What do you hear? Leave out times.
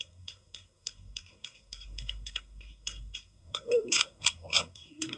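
Plastic toy knife tapping on a plastic toy watermelon slice.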